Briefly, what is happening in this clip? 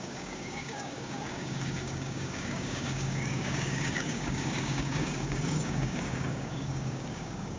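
Outdoor ambience aboard an open chairlift.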